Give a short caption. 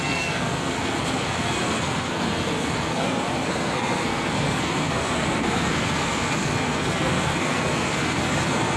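Intercity coach's diesel engine running steadily as the bus drives slowly across the terminal lot, over constant traffic noise.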